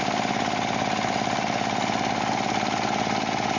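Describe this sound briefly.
Chinese D30 single-cylinder diesel engine running steadily under load, driving a rotary ditch-digging cutter through wet paddy mud.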